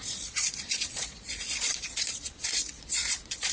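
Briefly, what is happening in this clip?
Masking tape being peeled off a spray-painted board, with masking paper crinkling. The sound comes as irregular bursts of tearing and crackling, with quiet gaps between.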